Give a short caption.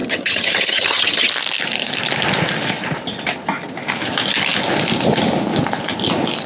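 Crinkling and rustling of handled materials under gloved hands.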